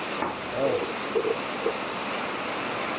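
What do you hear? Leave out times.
Chopped squirrel meat sizzling steadily as it is stir-fried in oil with chilli paste in a pot over a fire, with a few light crackles.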